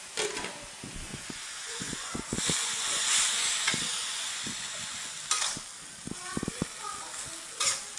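Water spinach sizzling in a wok, with a spatula scraping and knocking against the pan as the greens are stirred. The sizzle swells loudest for a second or two about two and a half seconds in.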